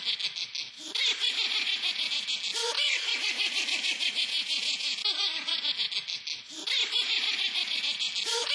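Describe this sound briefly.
A witch's high-pitched cackling laugh: rapid 'ha-ha-ha' pulses sliding down in pitch.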